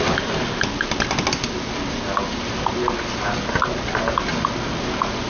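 Typing on a computer keyboard: scattered, irregular key clicks.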